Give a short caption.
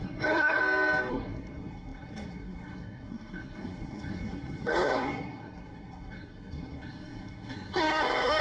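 A Juniata Valley Railroad switcher's horn sounds three blasts, long, short, long.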